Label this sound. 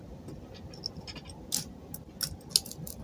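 craft pieces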